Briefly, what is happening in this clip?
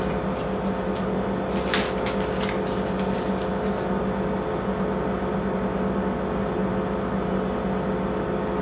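Steady electrical hum made of several fixed tones, from a running fan or appliance, with four brief clicks spread through it.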